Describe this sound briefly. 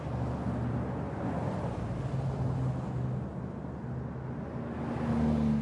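Fast traffic on a trunk road: vehicles passing at speed, their tyre and engine noise swelling and fading.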